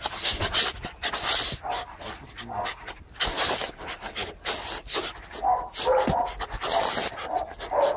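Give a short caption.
Bergamasco Sheepdog puppies at play, giving short barks and yaps in irregular bursts, with panting.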